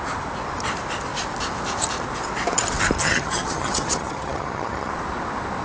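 A dog scuffling about with an old moped tyre over her head on tarmac: a rapid run of scratchy clicks and scrapes from about a second in until about four seconds, over a steady background hiss.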